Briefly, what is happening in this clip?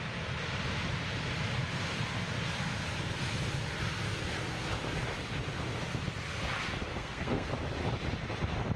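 Airbus A321 airliner landing.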